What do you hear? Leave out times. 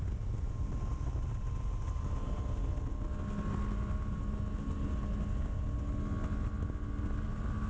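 Motor vehicle engine running under a heavy low rumble while driving, its pitch drifting slowly up and down.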